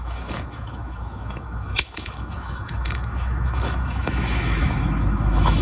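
A hammerstone striking a black, flint-like stone to test whether it will flake: two sharp stone-on-stone cracks about one and a half seconds in, a fifth of a second apart, then a lighter tap about a second later. A flake breaks off.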